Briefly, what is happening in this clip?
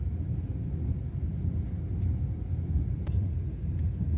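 Steady low rumble inside a Taiwan Railways EMU3000 electric train car running at speed: wheels on the rails and running gear.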